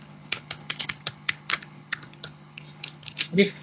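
Typing on a computer keyboard: a quick, irregular run of about twenty key clicks.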